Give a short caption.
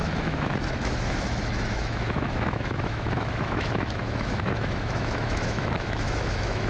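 Wind buffeting the microphone of a hood-mounted action camera on a moving pickup truck, over steady road and engine noise.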